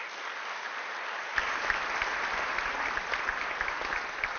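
Audience applauding after a talk, the clapping swelling during the first second or so and then holding steady.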